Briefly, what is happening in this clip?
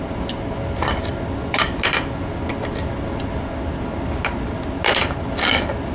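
Scattered clinks, knocks and scrapes of steel tubing and welding gear being handled and positioned.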